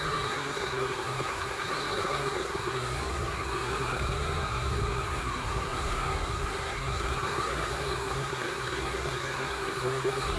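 Small multirotor drone's electric motors and propellers whining steadily, the pitch wavering slightly as it descends to land on grass.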